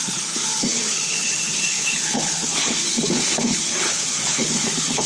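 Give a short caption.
Handling noise as a round LED lamp is pressed and pried into its rubber grommet with a thin tool.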